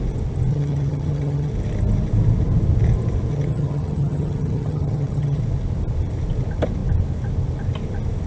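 Car driving slowly, with a steady low rumble of engine and tyres. About six and a half seconds in, a click, then a light regular ticking about two times a second: the turn-signal indicator, switched on for a turn at the junction.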